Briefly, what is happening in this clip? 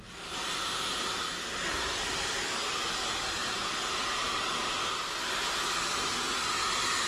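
Handheld hair dryer blowing.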